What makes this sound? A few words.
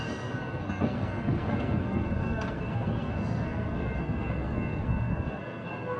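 passenger train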